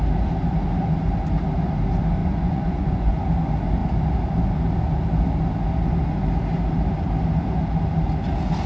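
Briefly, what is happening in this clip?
Jet airliner cabin noise while taxiing: a steady, even drone of the engines at low power and the airframe, heard through the fuselage.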